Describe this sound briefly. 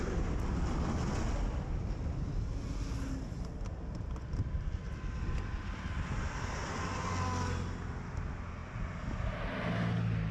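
Road traffic going by, several vehicles swelling up and fading away, with wind rushing on the microphone.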